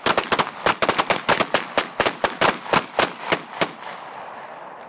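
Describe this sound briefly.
Semi-automatic pistols (a Glock, a Sig Sauer and a Springfield XD) fired rapidly by three shooters at once.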